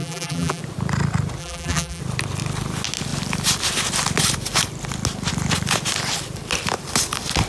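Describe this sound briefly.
Domestic cat purring faintly and steadily.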